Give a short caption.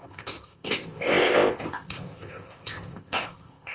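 Mealtime handling sounds: a stainless steel bowl being tipped and set down on the table, and hands squelching through rice and curry. There are a few short knocks.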